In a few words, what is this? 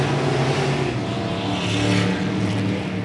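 race car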